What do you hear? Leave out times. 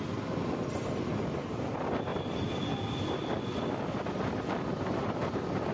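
Wind rushing and buffeting on the microphone with the rumble of a Yamaha FZS V3 motorcycle riding through city traffic.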